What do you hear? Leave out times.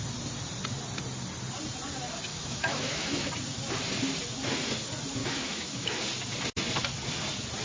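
Scattered sharp clicks and metallic clinks of steel parking-brake shoes and their return spring being handled and worked with pliers, over a steady hiss.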